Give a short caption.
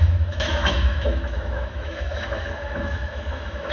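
Ice hockey play heard from the goal: skate blades scraping the ice and sharp clacks of sticks and puck, including a puck striking the goalie during a save. These sit over a steady rink hum and a constant low rumble.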